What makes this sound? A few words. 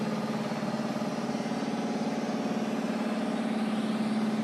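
printing press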